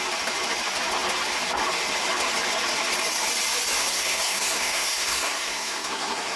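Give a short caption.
Large vertical band saw running steadily while boards are fed through it, the blade cutting timber.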